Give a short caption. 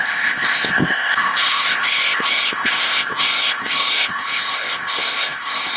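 Lathe gouge cutting a spinning areca palm stump: a steady scraping, shaving hiss of the tool on the turning wood over a steady machine whine.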